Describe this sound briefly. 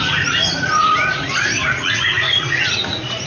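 Many caged songbirds calling at once: a dense, overlapping chorus of short chirps, whistles and trills.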